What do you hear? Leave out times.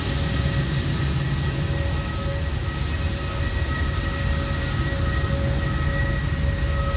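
Pratt & Whitney PW1127G geared turbofans of a taxiing Airbus A320 running at low power: a steady jet rush with several held whining tones over it.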